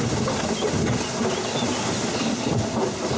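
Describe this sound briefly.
Small vehicle driving slowly over rough ground: a steady rumble and hiss with frequent irregular rattles and knocks as it bumps along.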